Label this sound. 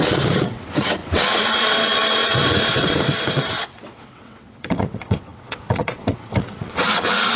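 cordless drill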